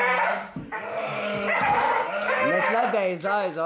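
Bull terrier making a drawn-out, pitched vocal noise while tugging on a toy: at first a steady held tone, then wavering up and down in pitch in the second half. It is the "weird noise" of a dog vocalising during tug-of-war play.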